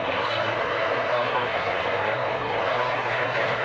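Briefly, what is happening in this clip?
Twin GE CF34 turbofans of an Embraer E175 regional jet at takeoff power during its departure roll, a loud steady jet roar.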